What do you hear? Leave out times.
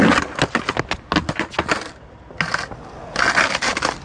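Skateboard wheels rolling on concrete, with repeated sharp clacks and scrapes of the board against a brick quarter pipe.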